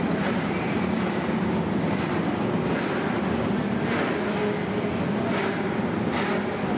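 Small race-car engines running steadily, a loud droning hum, with a few short sharp noises over it.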